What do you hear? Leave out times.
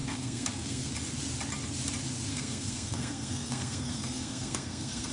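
Fried rice sizzling on a steel teppanyaki griddle over a steady low hum.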